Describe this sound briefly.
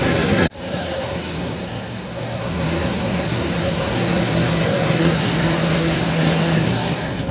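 Motorised bangka outrigger boat's engine running steadily at cruising speed, with water and wind rushing past the hull.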